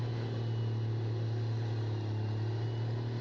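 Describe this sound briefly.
New Holland TS6.125 tractor's four-cylinder diesel engine working under load while pulling a disc plough.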